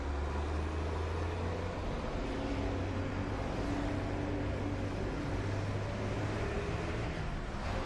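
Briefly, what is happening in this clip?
Bus engine running as the bus drives off, with a steady low drone and road noise, heard from inside the bus.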